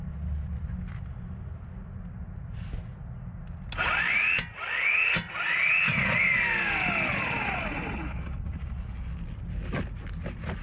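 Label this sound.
impact wrench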